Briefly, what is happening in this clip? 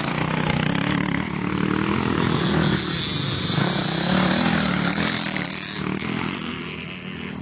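Motocross dirt bikes running on the track, their engine note rising and falling as the riders open and close the throttle over the jumps.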